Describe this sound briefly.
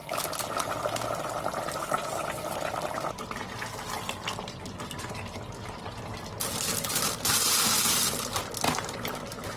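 Kitchen food-preparation sounds.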